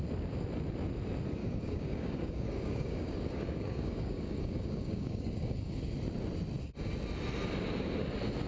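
Loud, steady rush of wind buffeting a body-worn camera's microphone during a fast zip-line ride, a deep rumble with a brief drop about six and a half seconds in.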